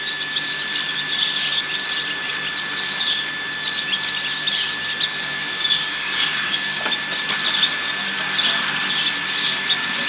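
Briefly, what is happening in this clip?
Small birds chirping in many short calls all through, with a steady high tone running under them.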